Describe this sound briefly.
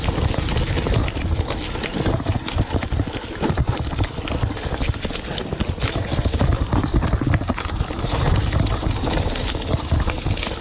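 Mountain bike riding over a dirt and leaf-litter trail: a continuous clatter of knocks and rattles as the bike bounces over the ground, over a heavy low rumble.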